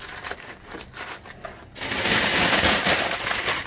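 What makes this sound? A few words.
paper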